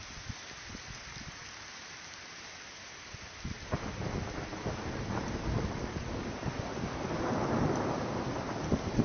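Steady rain hiss, with a rumble of thunder that builds from about three and a half seconds in and grows loudest near the end.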